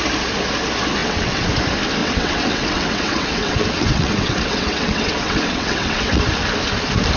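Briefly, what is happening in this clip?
A steady rushing noise, with a few soft low thumps now and then.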